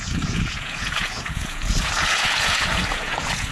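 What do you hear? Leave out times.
A 2021 Ford Bronco's tyres sloshing through a mud hole, splashing mud and water.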